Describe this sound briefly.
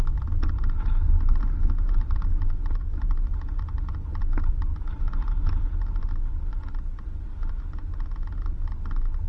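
Suzuki Jimny driving on a dirt road: a steady low rumble of engine and tyres with constant rapid clicking and rattling.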